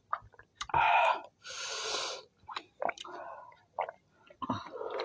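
Mouth and throat sounds of people eating and drinking water: a few short clicks and smacks, and heavy breaths out through the mouth against the chilli heat of the curry.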